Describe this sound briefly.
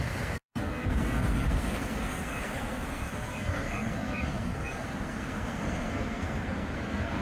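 Wind rumbling on the microphone over a steady rushing outdoor noise.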